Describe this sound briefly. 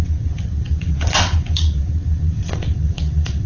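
Small clicks and two short rustling knocks of plastic cosmetic containers being handled on a counter, over a steady low hum.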